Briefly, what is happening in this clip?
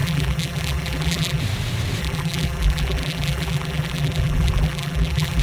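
Heavy rain falling on a car's windscreen and body, heard from inside the cabin, over the steady low rumble of the moving car on a wet road.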